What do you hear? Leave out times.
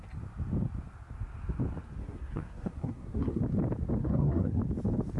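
Wind buffeting the microphone.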